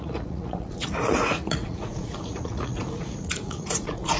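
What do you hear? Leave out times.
Close-miked eating.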